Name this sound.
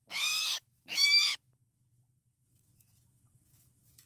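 rail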